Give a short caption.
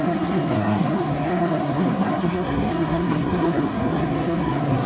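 Bobcat T770 compact track loader's diesel engine running steadily while the machine drives and works its bucket.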